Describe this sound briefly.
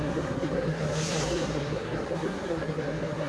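Mitsubishi NX fiber laser cutting machine at work on thin sheet steel.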